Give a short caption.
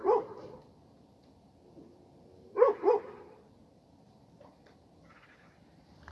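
Stray dogs barking in bursts of several quick barks, separated by quiet gaps.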